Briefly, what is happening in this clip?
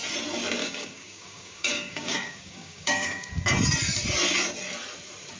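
A metal spatula scrapes and stirs around a metal kadai of heating coconut milk in separate strokes.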